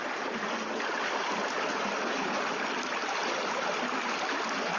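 Steady splashing and trickling of water churned up by a pontoon paddle boat's paddle wheel as the boat moves along.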